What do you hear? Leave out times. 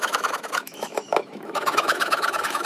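Electric jigsaw cutting through a pine board.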